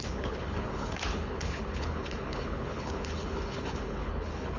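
Oracle deck cards being handled and shuffled by hand: a few soft slides and quick flicks of card stock, over a steady low hum.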